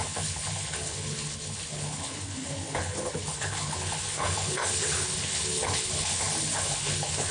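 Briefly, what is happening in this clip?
Spatula stirring and scraping food frying in oil in a nonstick wok, with many sharp taps of the spatula against the pan over a steady sizzle.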